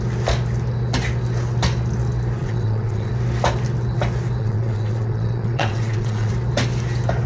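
Wooden spoon stirring spinach into a pot of soup, with several light knocks of the spoon against the pot, the sharpest about three and a half and five and a half seconds in, over a steady low hum.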